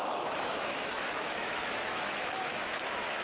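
Football stadium crowd reacting to a goalkeeper's save: a surge of crowd noise at the start that dies down to a steady murmur.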